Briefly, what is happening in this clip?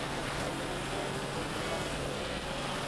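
Steady rushing of circulating water with a low, constant hum underneath, from an aquarium's pumps and filtration.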